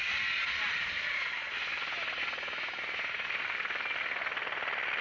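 Helicopter flying near the mountaintop: a steady, loud engine and rotor noise with a fast, even pulsing.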